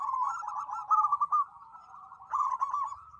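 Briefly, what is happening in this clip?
Several zebra doves (perkutut) calling at once, their rapid stuttering coos overlapping into a busy, near-continuous chorus with only brief gaps.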